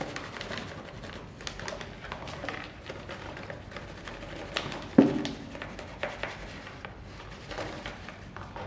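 Light scratching and tapping on a small cardboard box as a cat paws and noses at it, with one louder thump about five seconds in.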